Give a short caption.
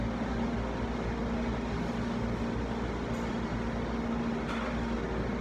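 Steady mechanical hum and hiss of a running room appliance, with a constant low drone.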